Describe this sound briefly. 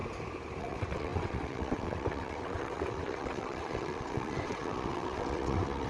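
Buses and a truck driving off a ferry ramp onto the landing, their diesel engines and tyres making a continuous low rumble.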